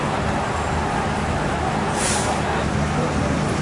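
Tour coach's diesel engine idling with a steady low hum, and a short hiss of compressed air from the bus's air system about halfway through.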